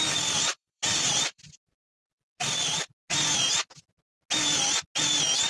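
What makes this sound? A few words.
cordless drill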